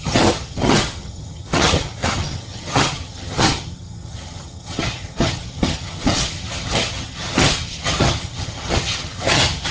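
Plastic wrap on a roll of carpet being slit along its length with a knife and handled: a string of short, irregular crackles and scrapes, about one or two a second, mixed with a few footsteps on a concrete floor.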